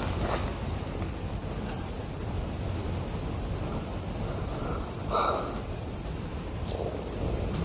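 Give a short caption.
Insects trilling steadily at a high pitch with an even pulsing beat, with a few short rustles and knocks breaking in.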